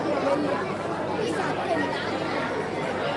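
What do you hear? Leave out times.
Many people talking at once: a steady babble of overlapping voices with no single speaker standing out.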